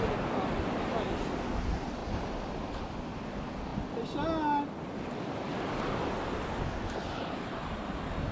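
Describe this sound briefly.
Small surf waves washing steadily onto a sandy beach, with wind rumbling on the microphone.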